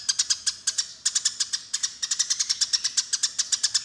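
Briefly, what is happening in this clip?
Eurasian tree sparrow chirping in fast, dense runs of short, sharp notes.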